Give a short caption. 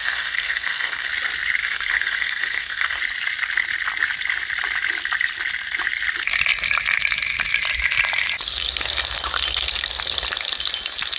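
Food frying in hot oil: a steady sizzle with scattered crackles.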